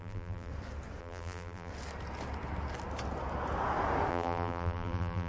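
A road vehicle passing by, its noise swelling about three to four seconds in, over a steady low rumble.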